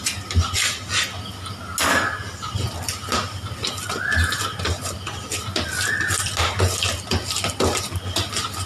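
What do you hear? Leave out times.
Hands working an oiled porotta dough log on a stone countertop, making many soft wet taps and squelches as the dough is pressed, rolled and stretched.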